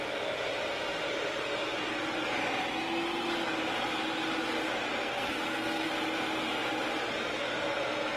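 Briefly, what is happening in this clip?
Handheld hair dryer blowing steadily as it is worked through long hair with a round brush, its motor tone wavering slightly as the airflow changes.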